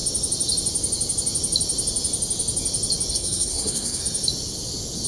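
High-pitched rapid pulsing, about ten pulses a second, over a steady faint hiss, with a few faint ticks now and then.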